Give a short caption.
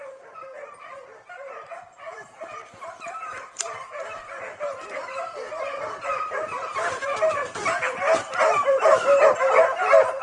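A pack of beagles baying.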